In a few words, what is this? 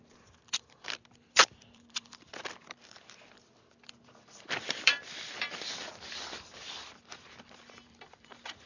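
duct tape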